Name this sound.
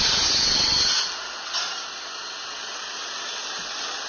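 power hammer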